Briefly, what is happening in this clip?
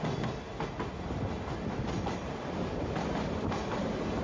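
Open-sided trolley car on TR209 bogies running on the rails, a steady rumble with the wheels clacking over the rail joints, echoing inside a tunnel.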